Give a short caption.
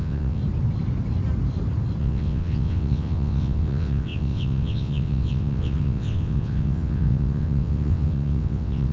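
Birds chirping.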